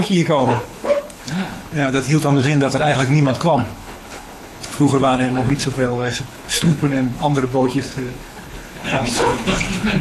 Molenaar Kees vertelt over de poldermolen vroeger